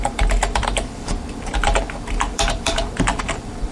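Computer keyboard typing: an irregular run of key clicks over a low steady hum.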